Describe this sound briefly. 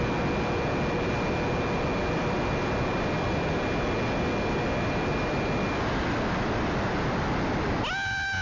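Wind rushing over a helmet-mounted camera on a sportbike at riding speed, with the engine's steady note underneath.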